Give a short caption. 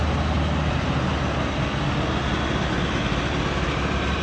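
Diesel engine of a cargo truck loaded with acacia logs, running steadily under load as the truck crawls through deep mud, a continuous low drone.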